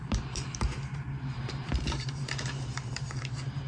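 Scattered light clicks, taps and scratches as a plastic back scratcher is worked over a cat and knocks against a vinyl armchair while the cat grabs at it, over a steady low hum.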